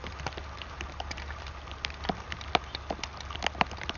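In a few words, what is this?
clicks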